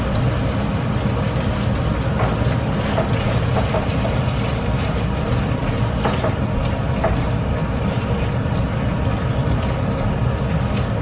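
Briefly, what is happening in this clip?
Tomato-sauce pasta sizzling and simmering in a hot frying pan while a spatula stirs and tosses it.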